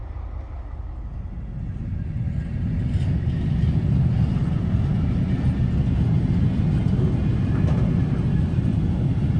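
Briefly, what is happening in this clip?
Railway wheels on rails during slow rail movements.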